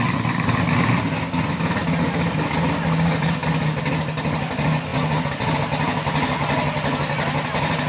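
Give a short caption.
Engine of a modified Fox-body Ford Mustang GT running loudly at low revs as the car creeps along, its pitch staying mostly steady.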